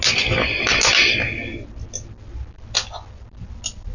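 Sparse light clicks and taps of small tools and parts being handled on a workbench, about four in all, with a short scraping hiss in the first two seconds.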